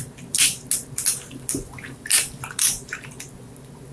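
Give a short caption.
Raw zucchini slices being pressed down into a glass canning jar with a plastic packing tool.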